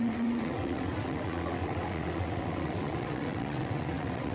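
Steady rumbling background noise at a busy street-food stall; a steady hum stops about a second in.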